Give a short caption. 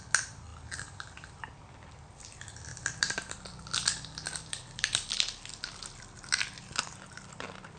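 Crack-Ups fruit popping candy crackling and popping in the mouth.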